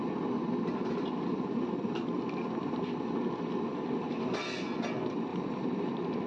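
Steady rushing roar of a pressure cooker of pork tail and beans boiling hard over the stove flame, with a brief louder hiss about four and a half seconds in.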